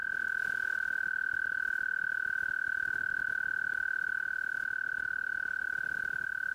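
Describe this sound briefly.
Male American toad giving its long trill.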